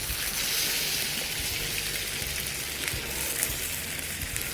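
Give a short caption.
Tomato wedges just dropped into hot oil sizzling in a frying pan.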